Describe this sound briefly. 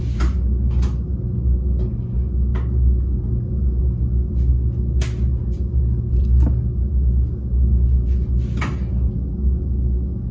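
Scattered light clicks and taps as boiled shrimp and small red potatoes are set into a ceramic bowl.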